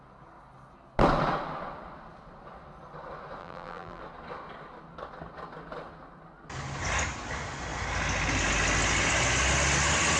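A sudden loud bang about a second in, dying away into quiet road noise. About six and a half seconds in, the sound cuts to the loud, steady running of a Kirovets articulated tractor's diesel engine: a low engine hum under a broad rush of noise.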